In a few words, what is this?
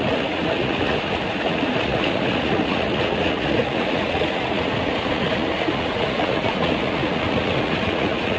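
flowing water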